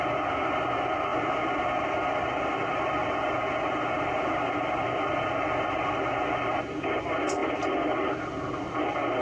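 FM receiver hiss from an Icom IC-9700 tuned to the AO-91 satellite downlink: a steady, even rush of noise with no clear signal on it, which turns choppy and breaks up in the last few seconds.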